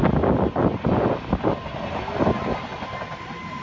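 Wind rumbling and buffeting on a phone microphone outdoors, easing after about two seconds, with a faint steady high tone in the second half.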